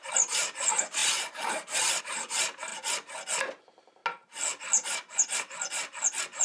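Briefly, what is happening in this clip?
Shop-made scratch stock scraped rapidly back and forth along the edge of a mahogany board, its cutter scratching a bead profile into the wood. A steady run of quick rasping strokes.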